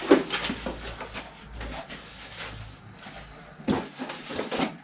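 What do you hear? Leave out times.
Irregular knocks, clinks and rustling of bicycle parts and packaging being handled at a workbench.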